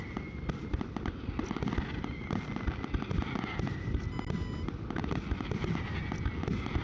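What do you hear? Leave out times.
Fireworks display: dense crackling and popping of bursting shells.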